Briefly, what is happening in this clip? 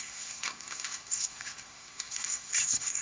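Dry wheat straws rustling and crackling as they are handled and woven.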